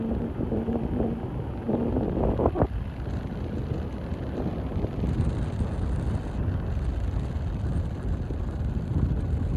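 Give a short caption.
Wind buffeting the microphone over the road noise of a slowly driving vehicle, heard from inside the cab.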